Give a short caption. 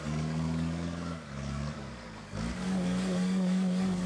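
Off-road 4x4 SUV engines revving hard under load in deep mud, their pitch rising and falling again and again as the throttle is worked.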